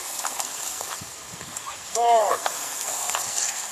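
A man's voice calling out a single short drawn-out drill command once, about two seconds in, its pitch rising and falling, with quiet outdoor background either side.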